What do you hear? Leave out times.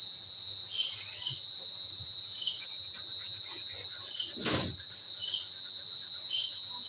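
Insects chirring steadily in a high, unbroken band.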